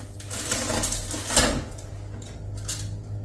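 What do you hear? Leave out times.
A foil food tray on a metal baking tray being slid into a countertop oven: a series of light, scattered metallic clatters and knocks.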